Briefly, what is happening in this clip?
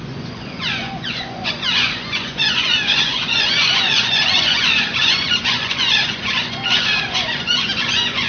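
Outdoor insect and bird chorus: a steady high-pitched insect drone.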